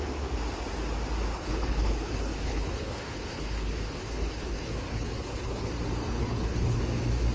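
Road traffic crossing a bridge over the canal: a steady low rumble. A car's engine hum comes in about halfway through and grows louder towards the end.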